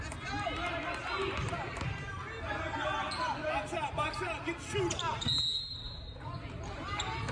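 Basketball bounced on a hardwood gym floor as a player dribbles at the free-throw line, amid many voices of spectators and players echoing in the gym.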